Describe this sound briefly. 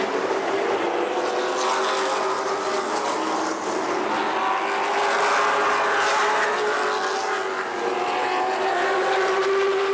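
A pack of late model stock cars racing around a short paved oval, their engines running loud and hard with the pitch swelling and falling as they go through the turns.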